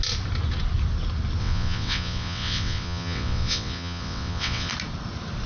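Scattered light clicks and taps of a plastic Briggs & Stratton carburetor's parts being handled as its float bowl is fitted back on, a few at a time with the sharpest near the start, over a low steady rumble.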